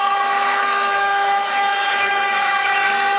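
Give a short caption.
1.5 kW water-cooled spindle of a 6040 CNC router milling a plate, giving a loud, steady, high-pitched whine.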